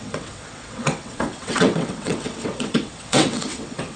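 Small plastic handling clicks at the battery compartment of a Milwaukee MA887 salinity tester, then one sharp, loud snap a little over three seconds in as the 9-volt battery is pulled off its snap connector.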